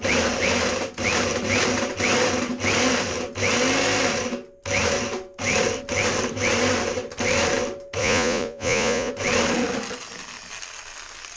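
Electric hand drill with a step drill bit cutting into stainless steel sheet in short repeated bursts, each a run of motor whine and grinding; the bit is struggling with the stainless. The bursts die away near the end.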